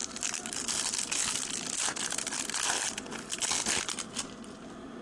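Foil baseball card pack wrappers crinkling as they are handled, in irregular bursts that die down about four and a half seconds in.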